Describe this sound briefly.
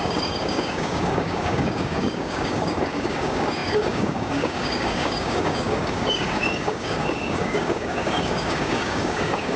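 Strasburg Rail Road steam locomotive No. 90 and its passenger cars running along the track, heard from on board: a steady clatter of wheels over the rails with wind and rumble.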